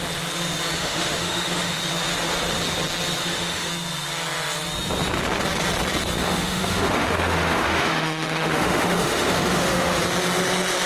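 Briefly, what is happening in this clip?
Quadcopter's electric motors and propellers buzzing, heard from a camera mounted on the craft, their pitch wavering up and down as the throttle changes.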